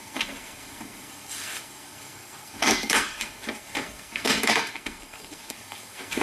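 Fan-Tastic Fan roof vent being worked down into the square opening in the trailer roof, knocking and scraping against the edges of the hole. There are clusters of knocks, the loudest about two and a half and four and a half seconds in, with lighter taps between.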